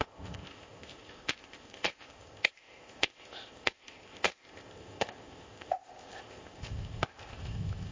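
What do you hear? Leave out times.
Buck 110 folding knife being batoned through a split log: a stick of wood repeatedly knocks on the back of the blade, driving it down through the grain.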